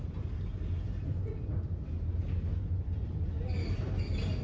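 Konstal 805Na tram running along the track, heard from inside the car: a steady low rumble of wheels on rails and of the running gear. Higher, brighter rail noise joins near the end.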